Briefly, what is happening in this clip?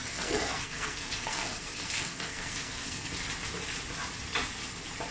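Pounded aromatics and dried anchovies sizzling in hot oil in a granite-coated frying pan, with a spatula scraping and tapping the pan at irregular moments as it stirs.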